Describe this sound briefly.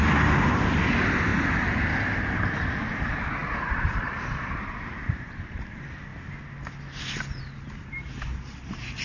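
A motor vehicle passing on the street.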